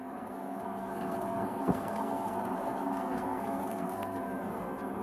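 Delta 3D printer running a print, its stepper motors giving a steady whine of several tones. There is a single knock about two seconds in.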